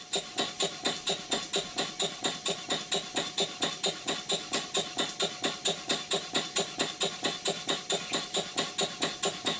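Stuart 5A model steam engine running slowly on low-pressure compressed air, its exhaust beats coming as an even train of light clicks about five times a second.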